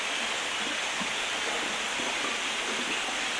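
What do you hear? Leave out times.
A small rocky stream running over low cascades, giving a steady rush of flowing water.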